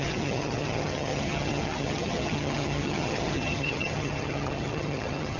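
Steady wind rumble on the microphone over the wash of ocean surf against shore rocks. Three faint, short high beeps come about three and a half seconds in.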